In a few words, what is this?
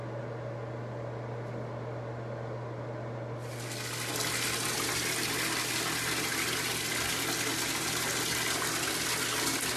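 running water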